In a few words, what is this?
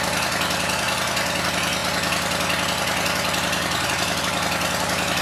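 motorcycle engine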